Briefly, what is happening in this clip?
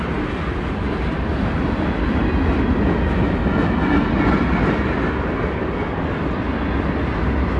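Freight cars rolling past at close range: a steady, loud rumble and clatter of steel wheels on the rails.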